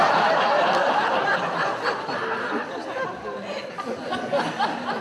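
Audience laughing, loudest at the start and dying down over a few seconds to scattered chuckles.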